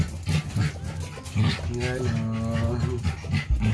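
23-day-old Shih Tzu puppies whimpering in short, high cries, with one longer cry about two seconds in.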